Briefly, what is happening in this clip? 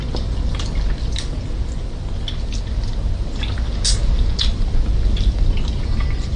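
Wet mouth sounds of eating roast chicken by hand: lip smacks and chewing, with fingers pulling the meat apart, heard as irregular sharp little clicks over a low steady hum.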